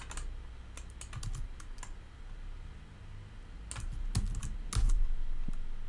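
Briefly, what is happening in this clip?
Typing on a computer keyboard: irregular keystrokes.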